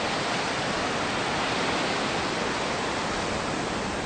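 Surf breaking and washing up a sandy beach: a steady, loud rushing noise.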